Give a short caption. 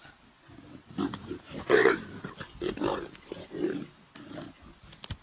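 Leopards fighting, calling out in a series of short, loud bursts.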